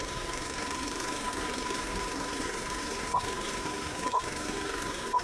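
Old film-leader countdown effect: the steady rattle and crackle of a film projector running, with a short high beep once a second, four times, starting about three and a half seconds in.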